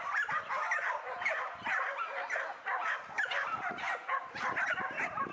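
Dog barking and yipping in rapid short calls, almost without a break.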